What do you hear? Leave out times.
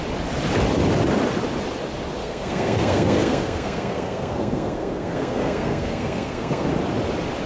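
Cockpit noise of a single-engine Cessna climbing out after takeoff.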